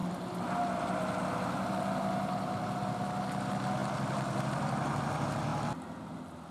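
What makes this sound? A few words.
tractor engine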